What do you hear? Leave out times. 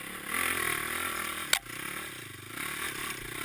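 Honda race quad's engine revving up and down with the throttle in repeated surges, over clatter and scraping from the machine on rough, muddy ground, with a few sharp knocks.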